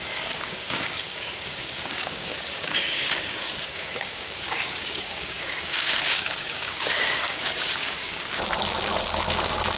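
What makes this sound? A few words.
simmering curry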